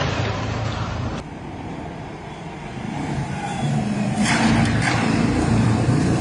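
Motor vehicles running and passing on a city street, the engine sound growing louder about halfway through, with a few sharp clicks over it.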